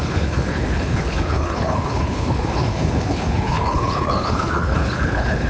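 A faint emergency-vehicle siren wailing, its pitch rising and falling slowly through about two sweeps, over a steady low background rumble.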